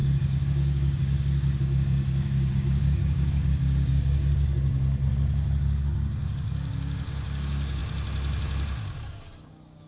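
Datsun 240Z's turbocharged stroker inline-six idling steadily with a deep, even hum. It fades over the last few seconds and drops away about nine seconds in.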